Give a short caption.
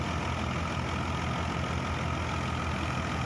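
Massey Ferguson 240 tractor's three-cylinder diesel engine running steadily at constant speed, with thin steady whining tones above the engine note, as from the wheat thresher it drives.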